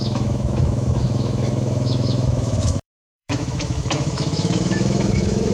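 A small engine running steadily with a low hum, with a few short faint high chirps over it. The sound cuts out completely for about half a second midway.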